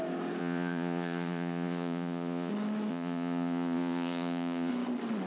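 Caterham Seven race car engine pulling hard, its note climbing slowly and steadily, then dropping a step about five seconds in as it shifts up a gear.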